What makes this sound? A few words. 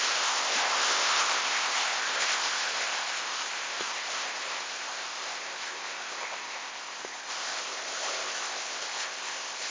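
river rapid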